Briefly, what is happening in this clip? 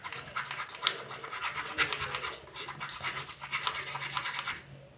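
Homemade slime being worked with fingers in a small plastic lid.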